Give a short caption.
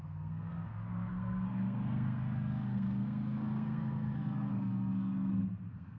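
Drive-by of a Chevrolet C10 pickup with a 454 big-block V8.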